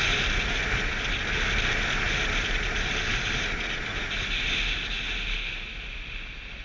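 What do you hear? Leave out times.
Rushing wind and running noise of a moving motorcycle, heard through an action camera mounted on the bike.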